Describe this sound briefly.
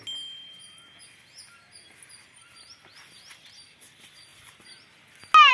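Small birds chirping faintly and repeatedly in the background.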